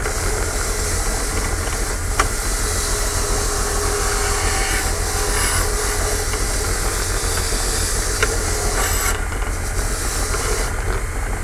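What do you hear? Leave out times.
Bench grinder running with a steady low hum.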